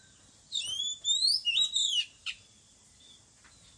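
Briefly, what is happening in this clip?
Male oriental magpie-robin singing.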